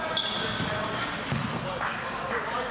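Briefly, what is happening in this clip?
Volleyball rally in a large gym: a string of sharp slaps as the ball is bumped, set and hit, about ten in all, with players' voices and calls throughout.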